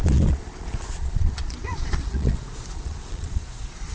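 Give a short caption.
Foam-padded Belegarth weapons sparring: a few scattered thuds of foam swords striking shields and bodies.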